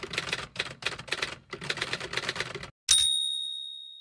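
Typewriter keys clacking in a quick run of keystrokes, then a single bell ding about three seconds in that rings on and fades.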